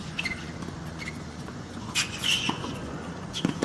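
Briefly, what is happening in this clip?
Tennis rally on a hard court.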